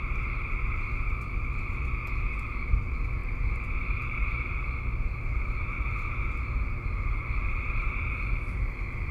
Soundscapes > Nature
AMBForst-Summer Nighttime, Gravel Hiking Trail near campsite road, Mammoth Cave National Park, crickets, frogs, distant traffic QCF Mammoth Cave KY Zoom F3 with LCT 440 Pure
Nighttime along gravel hiking trail near campsite road, Mammoth Cave National Park, KY, summertime.
crickets, field-recording, forest, nature, nighttime, woods